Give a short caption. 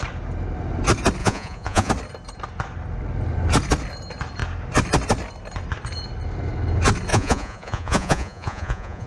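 Gunfire and explosions in combat.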